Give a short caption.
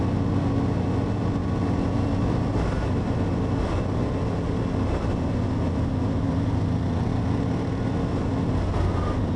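Motorcycle engine running steadily at cruising speed, its pitch and level holding even, under a constant rush of noise.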